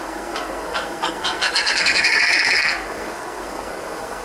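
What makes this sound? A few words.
grouse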